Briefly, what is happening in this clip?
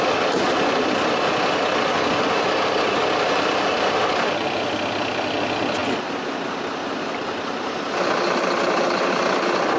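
Fire engine diesel engines idling steadily.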